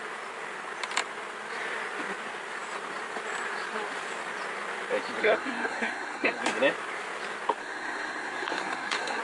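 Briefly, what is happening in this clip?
Honey bees buzzing steadily around open wooden hives.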